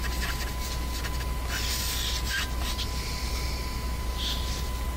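Coloured pencil scratching across paper in short drawing strokes.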